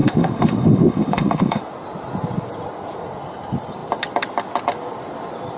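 Birds at close range: a loud low rustling with sharp clicks for the first two seconds, then scattered clicking calls and two brief high chirps.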